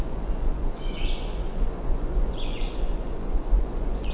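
A bird giving three short, harsh calls about a second and a half apart, over a steady low rumble.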